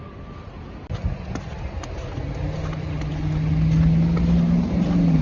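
A motor vehicle passing on the street: a low engine hum swells over the middle seconds, loudest about three and a half seconds in, and dips in pitch as it fades, over a steady traffic rumble with a few faint clicks.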